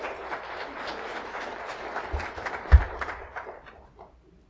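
Congregation applauding, the clapping dying away about four seconds in. Two low thumps come near the middle, the second the loudest sound.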